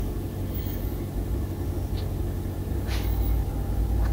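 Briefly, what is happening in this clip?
2020 Jeep Wrangler Rubicon's engine idling steadily, heard as a low rumble from inside the cabin, with a few faint clicks.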